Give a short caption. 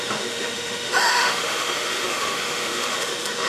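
Drill press running while a 1/4-inch reamer cuts through a drilled hole in 3/8-inch hot-rolled steel plate. A steady machine hum with a few sharp clicks and scrapes.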